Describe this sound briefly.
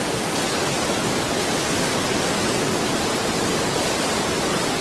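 Steady rushing of falling water.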